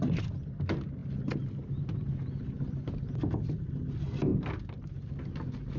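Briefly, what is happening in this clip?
Gill net being set over the side of a small fishing boat: irregular knocks and clatters as the net and its weights strike the boat, over the low steady hum of the boat's engine running slowly.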